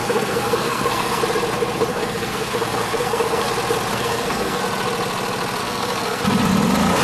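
Snow blower engine running steadily, then getting suddenly louder with a rushing surge about six and a half seconds in, and running on steadily at the higher level.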